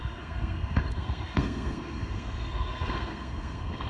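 Aerial firework shells bursting: two sharp bangs a little over half a second apart, the second louder, over a steady low background rumble.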